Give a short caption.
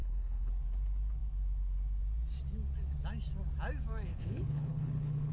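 1974 Dodge Challenger's V8 heard from inside the cabin while driving.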